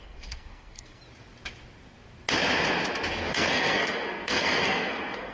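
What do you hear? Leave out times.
Gunshots echoing in an indoor shooting range.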